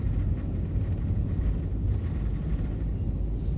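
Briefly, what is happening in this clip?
Airbus A320 cabin noise during the landing rollout: a steady low rumble from the engines and the wheels on the runway, easing slightly as the jet slows.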